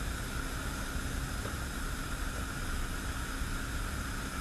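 Steady fizzing hiss of an aluminium drink can dissolving in sodium hydroxide solution, hydrogen bubbles foaming around its base.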